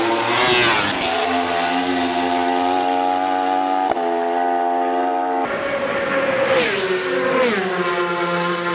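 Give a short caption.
Racing motorcycle engines held at high, near-steady revs, in several cut-together clips.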